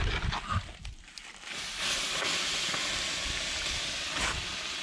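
Water poured onto hot campfire coals, hissing and sizzling steadily as the fire is put out. The hiss starts about two seconds in.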